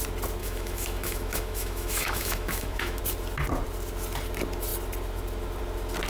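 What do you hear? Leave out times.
A deck of tarot cards handled at a table: about a dozen scattered sharp taps and knocks as the deck is tapped and set down, over a steady low hum.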